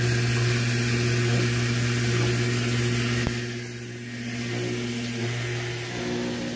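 Submersible well pump running submerged in a test barrel of water, giving a steady electric motor hum. A sharp click comes a little over halfway through, after which the hum is somewhat quieter.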